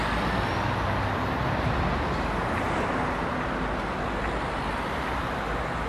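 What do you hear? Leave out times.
City street traffic: cars and buses running past in a steady stream.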